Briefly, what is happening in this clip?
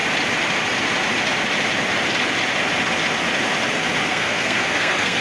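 Cement mill tyre being ground in place by a motor-driven grinding machine: a loud, steady grinding noise.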